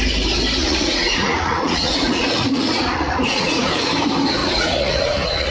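Old farm tractor's engine running steadily, a low drone under a lot of rough noise.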